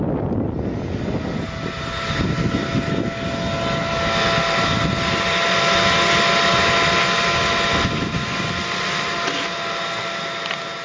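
Ridgid wet/dry shop vacuum switching on and running with a steady motor whine, powered from the van's newly installed shore-power outlet.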